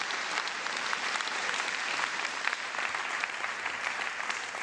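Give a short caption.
Audience applauding.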